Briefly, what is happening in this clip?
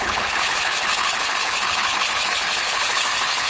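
International T444E 7.3-litre V8 turbo diesel idling steadily.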